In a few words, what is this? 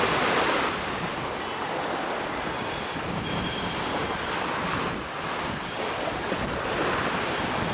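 waves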